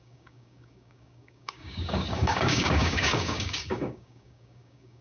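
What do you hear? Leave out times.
A cat leaping and scrambling on a hard floor.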